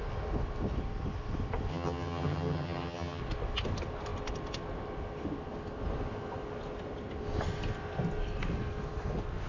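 Wind buffeting the microphone in a loud low rumble, over a steady faint hum and a few sharp clicks about halfway through.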